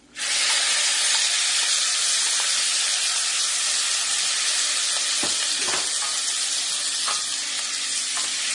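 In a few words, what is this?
frying rice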